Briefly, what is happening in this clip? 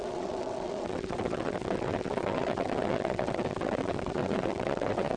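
Burya cruise missile's rocket boosters firing at launch.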